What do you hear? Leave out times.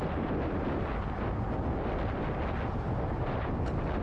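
Steady wind buffeting on a mask-mounted GoPro 9's microphone while riding an electric moped at speed: a constant, heavy low rumble with no break.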